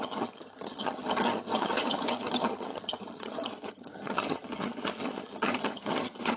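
Charcoal clinking and rattling as hands dig into a metal charcoal basket, burying apple wood chunks among the coals: a dense, irregular run of small clicks and scrapes.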